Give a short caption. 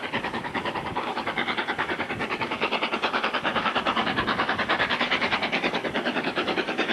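Steam locomotive working a train with a rapid, dense run of exhaust beats that grows louder as it approaches.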